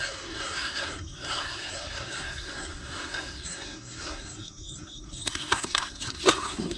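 A small catfish splashing and thrashing at the water's surface as it is reeled in, with several sharp splashes in the last two seconds, the loudest about six seconds in. Insects chirp in a steady rhythmic pulse behind it.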